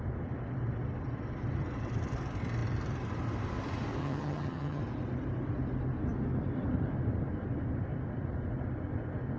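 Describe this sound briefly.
Tram running along a street track, heard from inside at the front.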